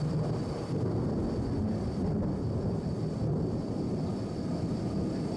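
Thunder rolling: a long, steady, loud low rumble.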